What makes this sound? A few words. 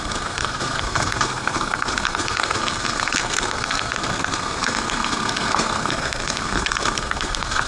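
motorcycle engine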